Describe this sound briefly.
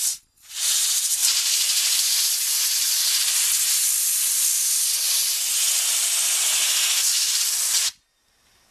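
Compressed air from an air-compressor blow gun hissing as it blows sanding grit off a bicycle disc brake rotor and caliper. It comes in three blasts.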